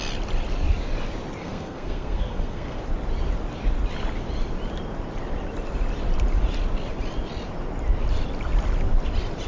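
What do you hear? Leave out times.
Estuary shore ambience.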